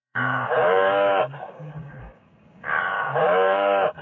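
A cow mooing twice: two long, loud calls, the first starting just after the beginning and the second about three seconds in.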